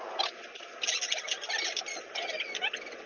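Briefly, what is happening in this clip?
Irregular clicks, scrapes and small squeaks of hands working on a dismantled electric fan motor and its plastic and metal parts.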